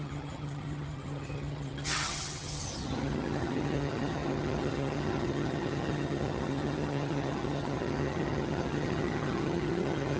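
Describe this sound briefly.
Roll-off truck's diesel engine idling.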